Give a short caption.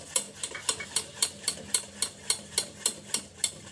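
Wire whisk beating semolina-and-bread appe batter in a steel pot.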